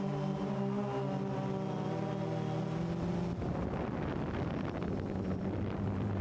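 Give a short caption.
Steady, loud rushing of wind and motor noise on the microphone of a camera carried in flight.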